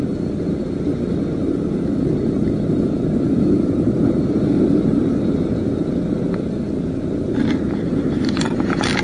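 Steady low rush of wind and sea on the breakwater, with a short run of clicks and rustles near the end as hands handle the baited hook and line close to the microphone.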